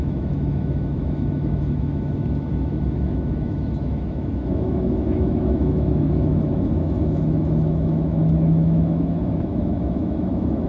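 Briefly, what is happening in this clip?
Boeing 737-800's CFM56-7B turbofans heard from inside the cabin as the jet lines up and starts its takeoff roll.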